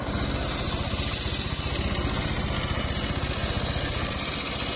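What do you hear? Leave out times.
Engine-driven homemade table circular saw ripping a mahogany log lengthwise. The engine runs steadily under load, and a high cutting whine from the blade rises and drops away several times as the wood is fed through.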